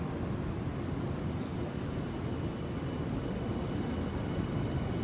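Electric commuter train's running noise on a station platform, a steady rumble that grows slowly louder, with a faint steady whine joining about halfway through as the train draws nearer.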